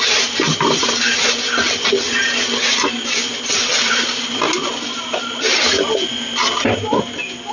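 Onion wedges being dropped and pushed by hand into an aluminium cooking pot of salted beef shanks, giving scattered irregular knocks and clinks against the pot. A steady low hum runs underneath.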